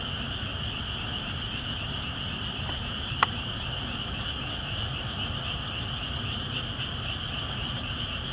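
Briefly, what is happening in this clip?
Frogs calling in a dense, unbroken night chorus from the reservoir.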